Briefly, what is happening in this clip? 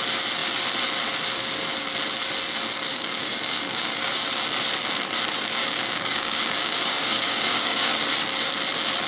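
Wire-feed welder arc crackling steadily as a nut is welded onto a broken exhaust-manifold stud, heating it so it can be turned out.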